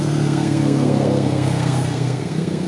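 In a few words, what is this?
vehicle engine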